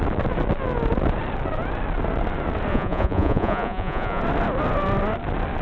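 Racing quadcopter's RS2205 2300KV brushless motors and propellers whining, the pitch rising and falling with the throttle. The sound is over a steady rush of noise and cuts off sharply in the treble, as if carried over the quad's analog video link.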